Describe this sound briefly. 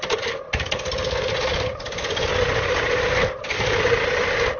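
A wood lathe spinning a large block of glued-up wooden discs while a turning tool cuts into it: a loud hiss of cutting over a steady hum.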